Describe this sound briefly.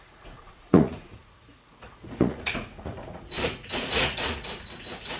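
Chrome shower-valve trim plate being pressed against the tiled wall and tightened by hand.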